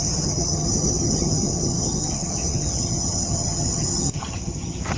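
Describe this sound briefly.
A steady, high-pitched buzzing chorus of cicadas over footsteps and rustling on a dirt forest trail.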